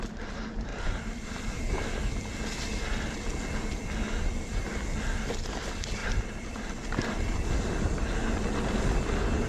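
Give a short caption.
Mountain bike ridden fast over forest singletrack, heard from a camera mounted on the bike: tyres on dirt and leaves with the bike rattling and clicking over bumps.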